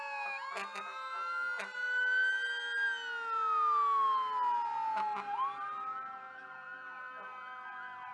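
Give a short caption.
Sirens of several emergency vehicles, mostly fire trucks, sounding together as they pass.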